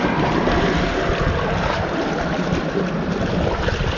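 Seawater washing and sloshing steadily around the jetty rocks at the waterline.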